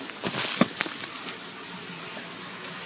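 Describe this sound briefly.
Steady hiss and bubbling of aquarium water, from an air stone's bubble curtain and the filter.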